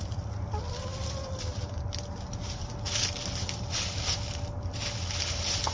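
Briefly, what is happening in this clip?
A hen scratching and rustling in dry fallen leaves and dirt, in irregular bursts of crackling.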